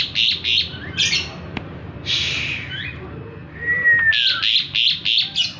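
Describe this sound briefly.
Asian pied starling singing.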